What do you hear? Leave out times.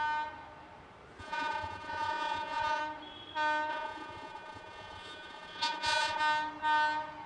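Locomotive horn sounding repeated blasts as a train approaches.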